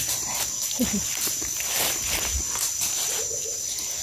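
Irregular footsteps crunching on dry leaf litter and forest floor as people hike a steep trail, under a steady high-pitched insect buzz.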